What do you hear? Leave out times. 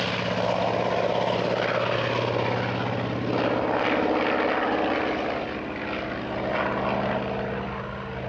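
Douglas AD-5W Skyraider's big radial engine and propeller running in a low flyby, growing louder as it approaches.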